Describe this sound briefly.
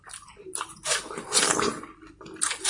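Biting into and chewing juicy raw watermelon.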